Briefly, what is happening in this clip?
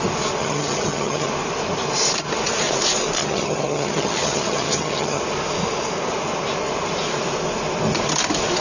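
Steady in-cabin noise of a police patrol car driving through falling snow: a continuous hum of engine, road and heater blower, with occasional short rustles.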